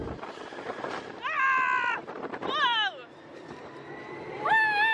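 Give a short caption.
A woman's high screams on a fast thrill ride: four cries, the last one long and held.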